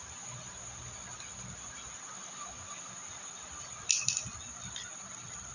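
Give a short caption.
Crickets chirping steadily, a continuous high-pitched trill.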